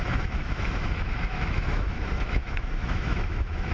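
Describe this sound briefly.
Skeleton sled's steel runners sliding at speed down an ice track: a continuous loud rumble and hiss of runners on ice, with wind over the microphone.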